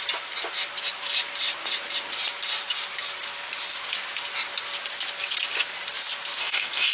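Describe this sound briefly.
Broom sweeping a concrete floor, the bristles scratching along and pushing small metal and glass fragments of shot-up watches in a run of quick, faint brushing strokes with tiny clinks.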